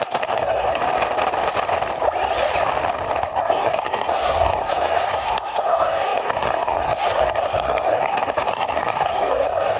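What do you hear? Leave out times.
RC car driving over rough asphalt with a camera on board: a steady rolling rumble from the wheels under a motor whine that rises and falls in pitch with the throttle.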